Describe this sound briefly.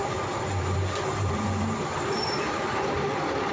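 Transperth A-series electric multiple unit heard from inside the passenger car while running.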